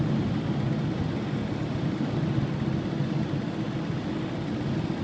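Steady low rumble of engine and tyres inside a moving vehicle's cabin, on a wet road.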